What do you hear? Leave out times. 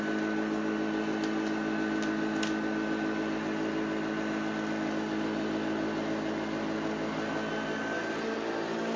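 Hoover Junior U1104 upright vacuum cleaner running steadily while pushed over carpet, a constant motor hum with a whine on top.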